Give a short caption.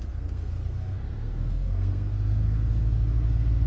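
MAZ-203 city bus under way, heard from on board.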